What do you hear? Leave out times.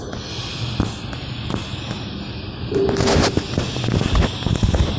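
Irregular light taps and clicks of fingers on a phone touchscreen, picked up by the phone's own microphone while chords are picked in a guitar app.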